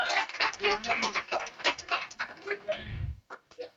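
Congregation clapping in a rapid, uneven patter, with a few voices calling out among the claps. It fades out about three and a half seconds in.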